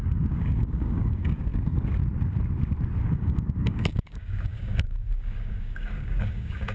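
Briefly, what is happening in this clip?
Wind buffeting the microphone of a camera on an OK Dinghy's deck, with sea water rushing and splashing along the hull as it sails through choppy waves.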